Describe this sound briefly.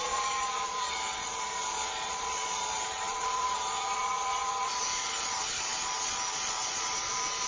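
Electric angle grinder running steadily with its abrasive disc ground against the painted face of a steel truck chassis rail: a steady motor whine over a dense grinding hiss.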